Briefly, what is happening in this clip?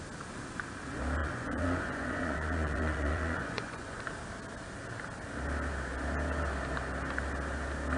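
ATV engine running on a dirt trail.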